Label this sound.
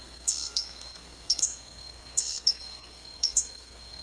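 hummingbird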